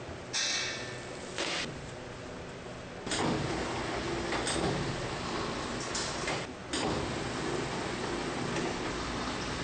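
Bakery workshop: a steady machine hum with a string of knocks and clatters from the equipment, about six in all. The one about half a second in is a ringing metal clang.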